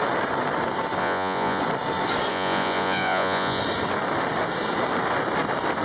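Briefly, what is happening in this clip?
Steady running of flightline ground equipment engines, such as the munitions loader.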